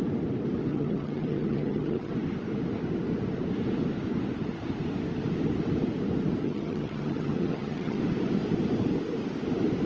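Ocean surf breaking on a sandy beach, mixed with wind blowing across the microphone as a steady, loud low rush.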